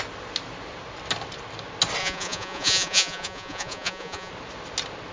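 Hands working small metal and plastic parts on a desktop PC motherboard inside the open case while the M.2 drive is taken out. Scattered light clicks and rattles, loudest in a short cluster about two and a half seconds in.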